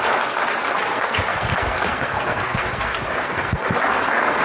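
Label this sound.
audience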